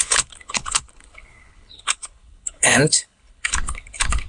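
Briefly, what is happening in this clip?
Typing on a computer keyboard, keystrokes in bursts.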